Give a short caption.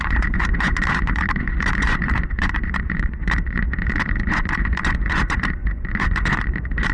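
Ride noise picked up by an onboard camera travelling over a rough dirt track: a low wind rumble, constant rattling and clattering, and a steady high-pitched whine.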